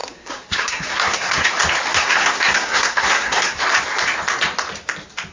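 Audience applauding: many people clapping together, building up about half a second in and thinning out near the end.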